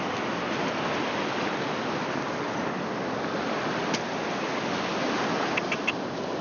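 Steady rush of surf and wind on the microphone, with a few faint clicks near the end.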